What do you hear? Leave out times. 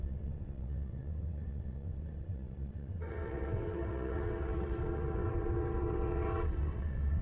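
Amtrak Siemens ALC-42 Charger locomotive sounding its horn for a grade crossing.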